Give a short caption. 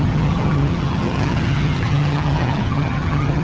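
Street ambience: steady road traffic noise from passing vehicles, with faint voices in the background.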